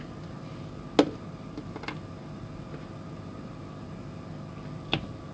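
A few sharp clicks and taps of small plastic toy-car parts being handled and set down: the loudest about half a second in, a smaller one soon after, and another near the end. Quiet room tone lies underneath.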